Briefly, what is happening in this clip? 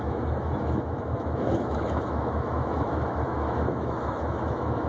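1972 Oldsmobile 442's V8 engine and road noise heard from inside the moving car.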